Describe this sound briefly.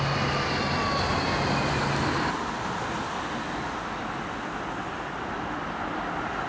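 Electric trams running along a city street over road traffic noise.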